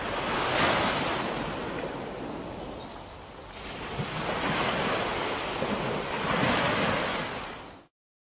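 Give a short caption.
Ocean surf washing and breaking in a steady rush.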